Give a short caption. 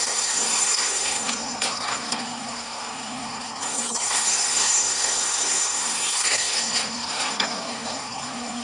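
Ridgid R4520 table saw running steadily with a shop vacuum drawing dust, ripping plywood in repeated passes.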